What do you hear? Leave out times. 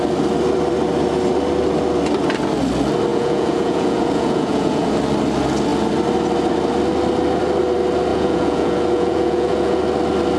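Kubota SCL1000 compact loader's diesel engine running steadily at working speed while the machine digs and moves dirt; its note sags briefly a few times under load.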